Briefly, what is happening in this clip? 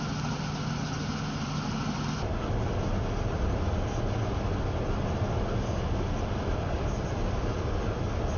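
Combine harvester running while it cuts barley: a steady drone of engine and threshing machinery.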